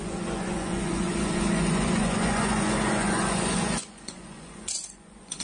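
A loud steady mechanical drone with a hum cuts off suddenly about four seconds in. A few light metallic clinks follow as clutch parts are handled.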